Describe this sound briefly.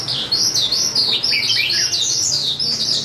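A songbird twittering in a fast, unbroken stream of high, quick chirps, with a lower, falling note now and then.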